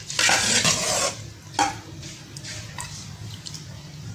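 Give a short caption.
A spoon stirring thick chicken curry in a glass bowl.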